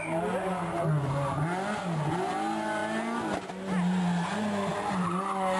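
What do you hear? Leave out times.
Rally cars' engines revving hard through a tight corner, the pitch climbing and dropping repeatedly with throttle and gear changes.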